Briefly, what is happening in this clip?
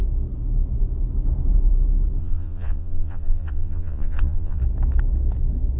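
Passenger train running, heard from inside the carriage: a steady deep rumble of wheels on the track.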